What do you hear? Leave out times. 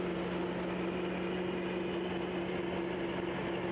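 Sakpattana KM-D No.2 combine harvester, powered by a 220 hp turbo diesel, running steadily under load as it cuts and threshes rice. The sound is an even, loud machine drone with a deep hum and a thin high whine over it.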